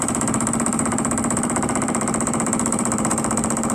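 Small homemade Stirling engine running steadily, its flywheel, crank and piston linkage making a faint, rapid, even ticking of about ten beats a second.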